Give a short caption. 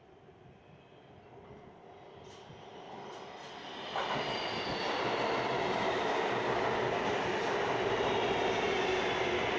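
An R143 L subway train pulling into the station.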